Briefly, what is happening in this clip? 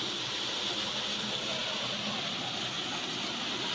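Tractor-driven maize thresher running steadily under load as corn cobs are fed into its hopper and shelled.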